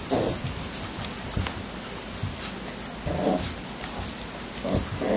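Dogs whimpering softly in three short bursts, with faint light clicks scattered between them.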